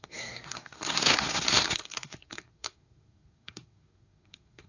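Clear plastic bags of resin diamond-painting drills crinkling as they are handled, loudest from about one to two seconds in, then a few scattered clicks.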